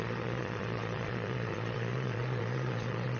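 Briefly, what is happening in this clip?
Aircraft cabin noise in flight: a steady drone with a strong low hum under an even hiss.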